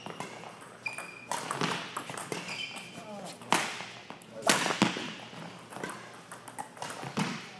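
Badminton rally: a series of sharp racket strikes on the shuttlecock, a second or two apart, with shoes squeaking briefly on the court floor between them.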